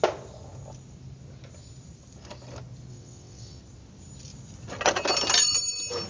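Metal tools clinking against metal engine parts during turbocharger removal: a sharp click early, then a louder metallic clatter with ringing tones about five seconds in.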